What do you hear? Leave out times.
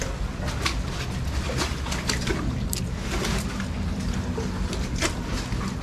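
Wind buffeting the microphone in a steady low rumble, with irregular splashes and clicks as choppy sea water laps against a concrete pier.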